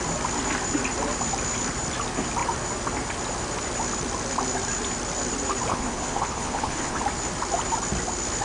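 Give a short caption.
Footsteps in rubber waders sloshing through shallow floodwater and wet leaves, with scattered small splashes and ticks over a steady hiss.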